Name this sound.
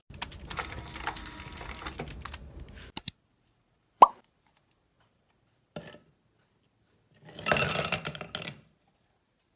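ice cubes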